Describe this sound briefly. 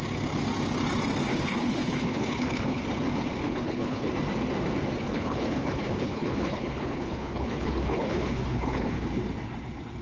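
Passenger train hauled by a diesel-electric locomotive passing close by.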